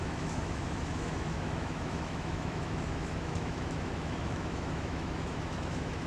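A vehicle engine idling steadily, a low constant hum under an even rushing noise.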